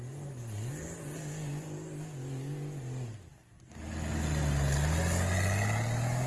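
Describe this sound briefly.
Off-road 4x4 engines revving up and down as they drive through mud. Quick throttle blips come first.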